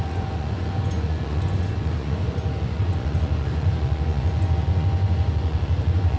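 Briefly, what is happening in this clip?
Steady low machine drone of commercial kitchen equipment.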